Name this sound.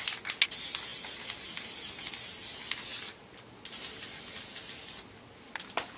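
spray paint can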